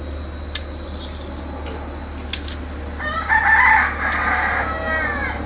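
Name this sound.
rooster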